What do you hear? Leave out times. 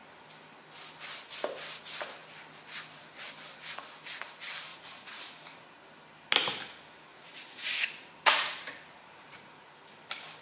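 Marble rolling pin rolling back and forth over soft dough on a silicone baking mat.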